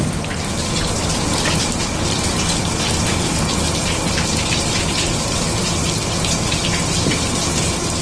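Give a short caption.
Water running steadily from a tap over a low steady hum.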